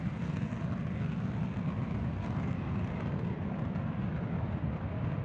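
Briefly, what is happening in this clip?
JF-17 Thunder fighter's single Klimov RD-93 afterburning turbofan at full power for an afterburner takeoff.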